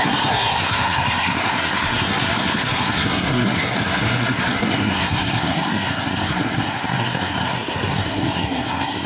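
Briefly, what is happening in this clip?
Single-cylinder diesel engine of a walking power tiller running with a fast, even chugging beat as the tiller drives across a flooded paddy.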